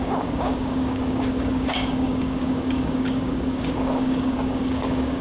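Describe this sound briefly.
A knife blade prying under the edge of a vinyl floor plank: scattered light clicks and scrapes.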